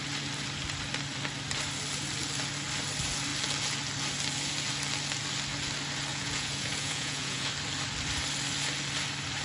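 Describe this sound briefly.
Shredded bamboo shoots and onions sizzling steadily in a frying pan, with a wooden spatula stirring them through. A steady low hum runs underneath.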